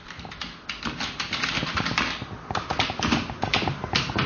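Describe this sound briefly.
Typing on a computer keyboard.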